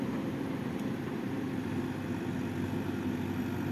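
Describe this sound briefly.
JCB backhoe loader's diesel engine running steadily.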